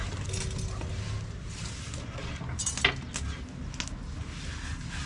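Scattered light taps and clinks of kitchen utensils during dough work, with one sharper click about two and a half seconds in.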